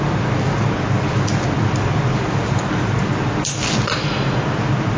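Small plastic and metal parts of a 12 V DC submersible pump motor being handled and pried at: faint ticks, then two sharp clicks about half a second apart a little after three and a half seconds in, over a steady low hum.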